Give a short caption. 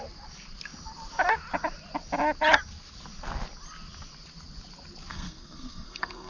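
Free-range chickens clucking on and off.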